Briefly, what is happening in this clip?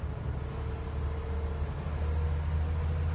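Scania N94UD double-decker bus running along the road, heard from inside the passenger saloon.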